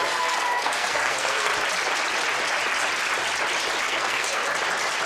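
A roomful of students applauding steadily at the end of a lecture-hall performance.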